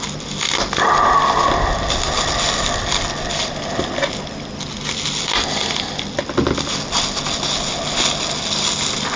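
Plastic bubble-wrap packaging crinkling as it is slit with a knife and unrolled, with about four sharp snaps.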